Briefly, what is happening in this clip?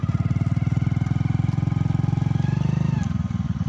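Motorcycle engine running close by with a steady, rapid chugging beat.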